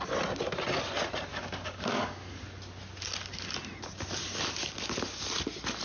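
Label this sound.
plastic packaging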